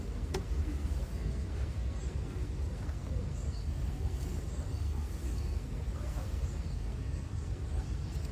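Steady low rush of water from a small cascade into a pool, with short high bird chirps repeating throughout and a single sharp click about half a second in.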